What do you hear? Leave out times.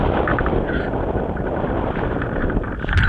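Air rushing over the microphone of a hang glider gliding in low to land.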